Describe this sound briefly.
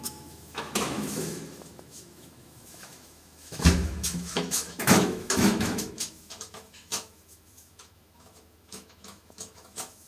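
Heavy metal swing landing door of an old elevator being opened and shut.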